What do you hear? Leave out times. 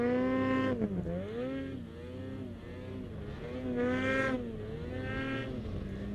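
Ski-Doo 2012 Freeride snowmobile's 800 E-TEC two-stroke engine revving up and down over and over as the throttle is worked through deep powder, its pitch climbing and dropping in quick swells.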